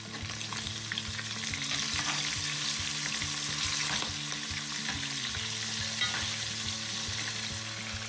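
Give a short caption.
Chicken pieces frying in hot oil in a stainless steel wok: a steady sizzle, with a few sharp clicks of a metal spoon against the pan as the pieces are turned.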